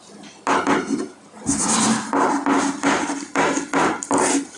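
Chalk writing on a blackboard: after a short pause, a string of sharp chalk taps and short scratches, roughly ten strokes in four seconds, with a longer scratch about two seconds in.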